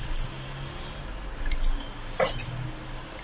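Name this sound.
computer mouse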